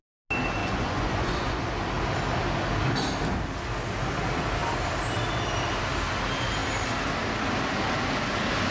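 Cabin noise inside a CAF NS-07 rubber-tyred metro car standing at a platform. The doors shut with a thump about two and a half seconds in, and the train then starts to pull away.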